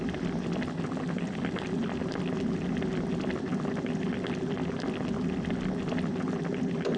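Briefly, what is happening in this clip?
Water at a rolling boil in a glass saucepan, bubbling with many small pops.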